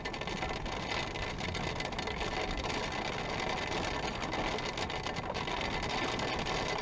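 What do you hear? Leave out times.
Heavy rain and wind beating on an RV in a thunderstorm, heard from inside.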